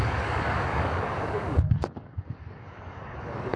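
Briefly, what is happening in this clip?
Aerial fireworks going off.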